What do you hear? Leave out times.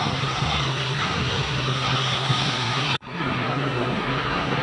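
A steady mechanical hum with an even hiss over it, like a machine running nonstop.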